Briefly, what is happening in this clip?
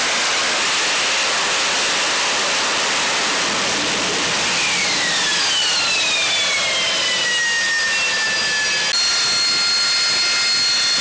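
AV-8B Harrier II's Rolls-Royce Pegasus turbofan jet engine giving a loud, steady roar.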